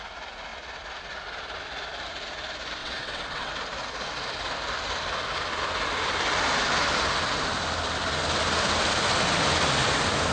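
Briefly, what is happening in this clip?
Beyer-Garratt AD60 articulated steam locomotive 6029 approaching along the track.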